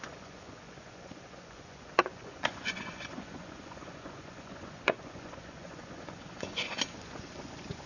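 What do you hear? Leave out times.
A large metal cauldron of lamb simmering over a wood fire, a steady hiss, while a metal ladle scrapes, clinks and knocks against the pot.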